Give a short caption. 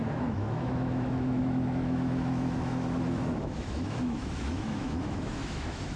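Sea-Doo personal watercraft engine running under way, with wind and water spray rushing past.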